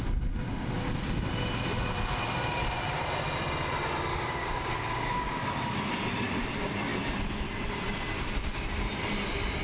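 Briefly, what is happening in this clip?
Long freight train passing.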